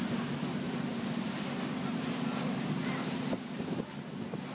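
A river boat's engine running with a steady hum, under the rush of wind and water on the microphone; the sound dips briefly about three and a half seconds in.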